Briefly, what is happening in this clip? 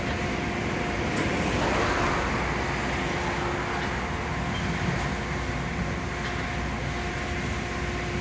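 High-reach demolition excavator running steadily, its diesel engine and hydraulics giving a constant drone with a steady whine, while it pulls apart brickwork; a few brief louder rushes of breaking and falling masonry stand out.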